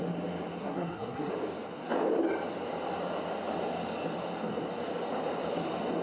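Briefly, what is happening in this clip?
Running noise of a Kintetsu Ise-Shima Liner electric express train heard from inside, just behind the driver's cab: a steady rumble of wheels on rail, broken by irregular knocks from the track.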